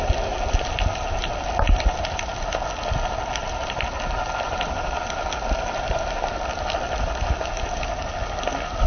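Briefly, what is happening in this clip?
Underwater sound heard through a camera's waterproof housing: a low, muffled wash of water with a few sharp knocks.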